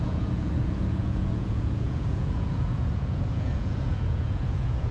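Motorcycle engines running, a steady low rumble.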